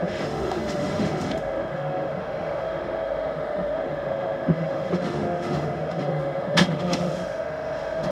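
Electric potter's wheel running with a steady hum while wet hands rub and smooth the clay plate turning on it. There is a single sharp click about six and a half seconds in.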